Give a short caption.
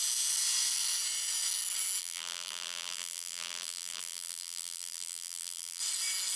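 Electric angle grinder running at speed and grinding galvanized steel, taking the zinc coating off where a weld will go and narrowing the piece to fit a harrow eye. A steady motor hum under a harsh grinding hiss, the pitch and hiss shifting several times as the grinder is pressed on and eased off the metal.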